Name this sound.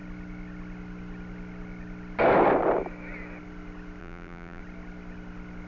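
radio link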